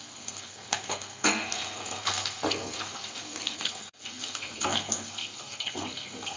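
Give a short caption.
Hot mustard oil sizzling and crackling steadily in a nonstick kadai as fried rui (rohu) fish steaks are lifted out with a slotted spatula, with light clicks of the spatula against the pan.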